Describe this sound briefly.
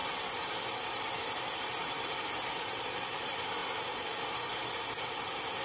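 Vacuum or carpet-extractor motor running steadily, a constant loud rushing hiss with a high whine over it, as upholstery is scrubbed and extracted.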